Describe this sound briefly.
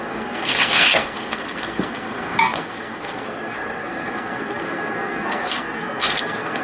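Kitchen knife cutting through a whole onion onto a cutting board.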